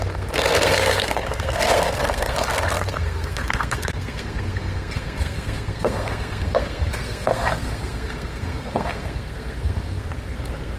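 Lotus seeds poured from a plastic basket into a pot of boiling liquid, a splashing pour lasting about three seconds. A metal ladle then stirs the pot, knocking against its metal side a few times.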